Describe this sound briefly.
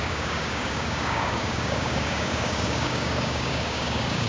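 Stock Jeep Liberty KK's 3.7-litre V6 running steadily as it drives slowly and turns on a dirt and gravel lot, with a low engine rumble under tyre noise.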